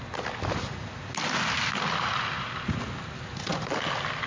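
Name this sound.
baseball mitt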